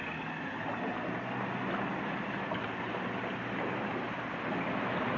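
Military truck engines running as the vehicles pull in, a steady drone that grows louder toward the end.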